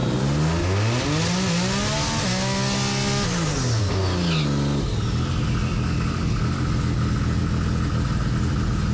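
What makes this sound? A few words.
race car engine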